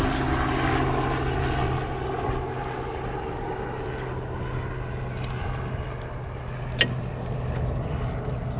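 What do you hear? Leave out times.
A motor engine drones steadily.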